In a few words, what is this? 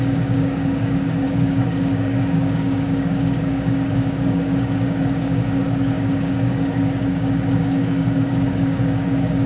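machine hum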